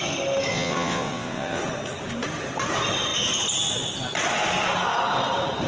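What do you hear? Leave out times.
Badminton rally: repeated sharp smacks of rackets striking a shuttlecock, several close together at times, with people's voices in the background.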